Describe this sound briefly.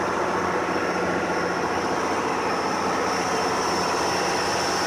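Tour boat's engine running steadily at cruising speed, with water rushing and spraying along the hull. The hum holds an even pitch throughout.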